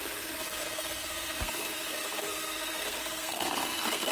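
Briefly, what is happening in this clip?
Electric hand mixer running steadily, its twin beaters whipping eggs and sugar into a pale foam.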